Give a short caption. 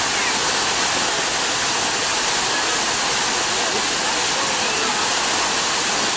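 Waterfall spilling down a rock face into a pool: a steady, loud rush and splash of falling water.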